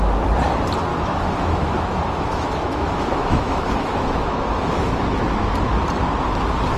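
Shallow creek water running steadily over rocks and around wading boots, an even rushing noise.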